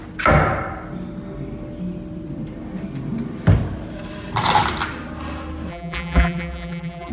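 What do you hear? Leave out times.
Power drill driving screws into the bottoms of cedar chair back slats.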